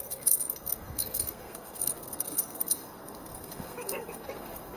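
A person and a Yorkshire terrier tramping through deep snow: soft, irregular steps in the snow, with light metallic jingling of the leash and tags in the first second or so.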